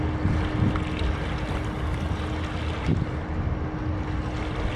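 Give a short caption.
Inland motor cargo ship's engine running with a steady hum as the barge passes, under heavy wind noise buffeting the microphone.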